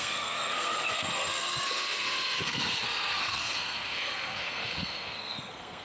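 Electric ducted fan of a Falcon 120 RC jet whining as the model flies past: a high, steady whine of several pitches that rises and swells to its loudest about one and a half seconds in, then drops in pitch and fades as it goes away.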